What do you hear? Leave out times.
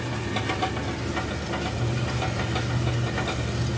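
Steady engine drone with scattered rattling, from a John Deere tractor pulling a Great Plains planter, heard from a pickup driving alongside it.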